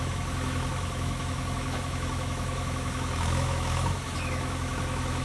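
Battery-powered toy excavator running with a steady engine-like drone, a little louder for a moment about three and a half seconds in.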